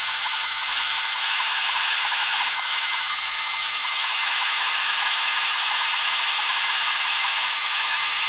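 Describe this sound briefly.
CNC router thread-milling holes in a plastic block: the spindle gives a steady high whine.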